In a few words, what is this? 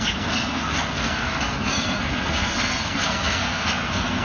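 freight train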